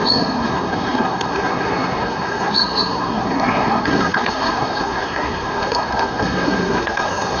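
Eurasian three-toed woodpecker tapping at tree bark: two pairs of sharp taps, about four and six and a half seconds in. Short high chirps from small songbirds sound a few times over a steady outdoor background noise.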